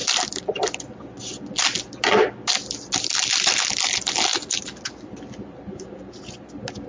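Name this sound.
foil wrapper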